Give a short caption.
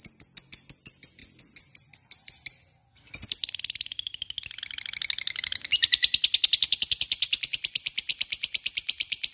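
Lovebird singing its 'ngekek'.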